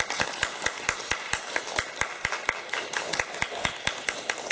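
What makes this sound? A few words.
applause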